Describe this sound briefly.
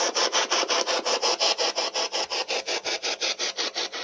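Handheld radio with a telescopic antenna sweeping through stations as a ghost box.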